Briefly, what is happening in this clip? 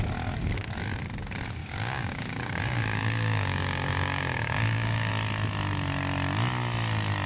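Dirt bike engines running.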